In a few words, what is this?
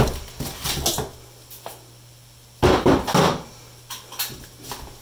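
plastic cup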